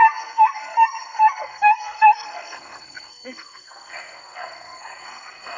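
Hunting dog yelping in a rapid series, about two to three high yelps a second, which stops about two and a half seconds in.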